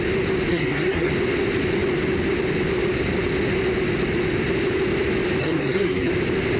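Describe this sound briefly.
Cessna 152's four-cylinder Lycoming O-235 engine and propeller running steadily in level flight, picked up outside the cabin with air rushing past the microphone.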